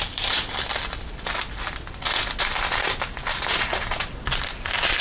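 Small plastic bags of diamond-painting drills crinkling and rustling as a hand rummages through the pile and picks one up, in irregular short crackles and clicks.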